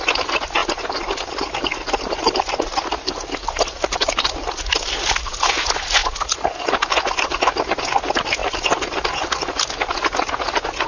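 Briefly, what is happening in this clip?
Close-miked chewing of a cheesy Philly cheesesteak, played in reverse: a dense, steady run of mouth clicks and smacks.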